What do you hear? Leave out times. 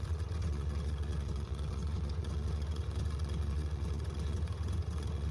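Volkswagen Fusca (Beetle) air-cooled flat-four engine idling steadily and loudly, turning the accessory belt during a test run of a homemade belt tensioner for its retrofitted power-steering pump.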